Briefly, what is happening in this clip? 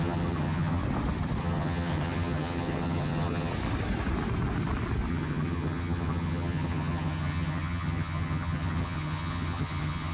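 Surf washing steadily onto a beach, with wind buffeting the microphone as a low rumble.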